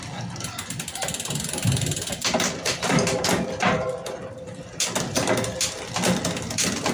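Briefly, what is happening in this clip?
Cannondale bicycle's drivetrain turned by hand with the rear wheel off the ground: the chain runs over the cassette and Shimano Alivio rear derailleur while the Shimano rear hub's pawls tick rapidly as the wheel spins.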